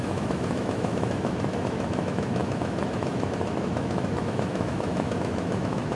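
Box truck fire burning steadily: a continuous low roar of flames with faint crackling, fed by fuel from the ruptured tank.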